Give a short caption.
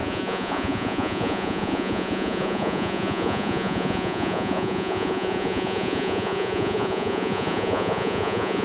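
Electric commuter train at a station platform.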